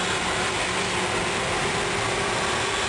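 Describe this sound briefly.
A faint steady tone.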